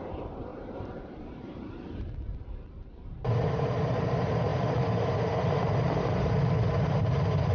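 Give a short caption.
An 80-size model jet turbine on an RC car, accelerating hard down a runway.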